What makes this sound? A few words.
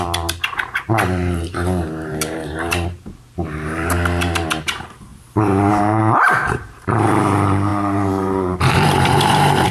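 dog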